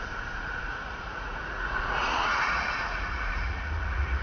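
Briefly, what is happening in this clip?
Interstate traffic passing close by: cars and trucks go past one after another, about seven in all, each a rising and fading tyre-and-air rush.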